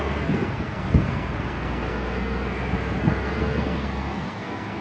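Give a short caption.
A car engine running, with wind rumbling on the phone's microphone.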